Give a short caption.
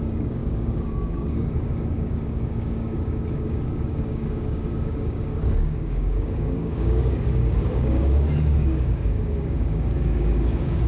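Volvo B7TL double-decker bus's 7.3-litre Volvo D7C diesel engine running as the bus drives, with faint whines from the drivetrain rising and falling in pitch.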